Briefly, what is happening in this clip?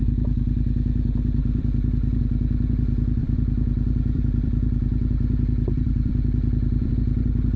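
KTM motorcycle engine running steadily at one speed, with a few faint clicks.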